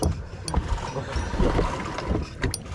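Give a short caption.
Water and wind noise aboard a small fishing boat at sea.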